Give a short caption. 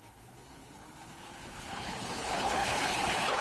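Electric locomotive-hauled passenger train approaching and passing the platform without stopping.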